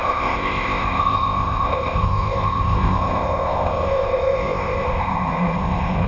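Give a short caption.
2009 Yamaha YZF-R1's crossplane inline-four engine running hard at speed, heard from a camera mounted on the bike.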